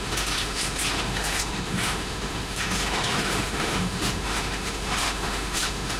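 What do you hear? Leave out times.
Chicken pieces, onions and carrots sizzling in a dark sauce in a frying pan, a soft steady hiss broken by scattered crackles and spits.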